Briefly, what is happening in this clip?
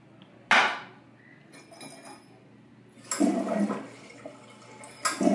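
Gerber Avalanche toilet flushing.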